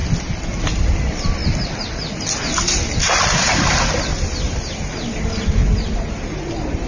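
A cast net landing on pond water: a short, spread-out hissing splash about three seconds in as the weighted edge of the net strikes the surface all at once. Short bird chirps are heard just before it, over a low outdoor rumble.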